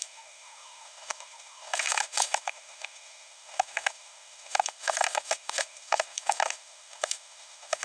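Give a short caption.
Typing on a computer keyboard: quick runs of key clicks broken by short pauses.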